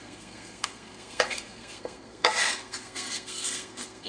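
Chef's knife scraping chopped cherry tomatoes across a wooden cutting board into a glass bowl. There are two sharp clicks in the first half and then short scraping sounds.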